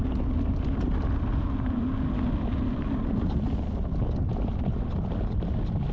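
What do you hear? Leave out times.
Mountain bike descending a rocky dirt trail: wind rushing over the microphone and knobby tyres rumbling over stones, with many sharp clicks and rattles from the bike.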